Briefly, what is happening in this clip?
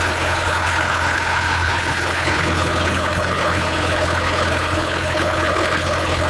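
Truck crane engine idling steadily.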